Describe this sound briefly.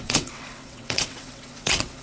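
Hard plastic trading-card holders clacking against each other as a stack of cased cards is flipped through by hand: about five sharp clicks at uneven intervals.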